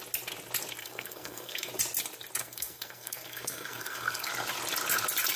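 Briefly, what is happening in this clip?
Quail eggs frying in hot oil in a cast-iron skillet: continuous sizzling crowded with sharp crackles and pops of spattering oil.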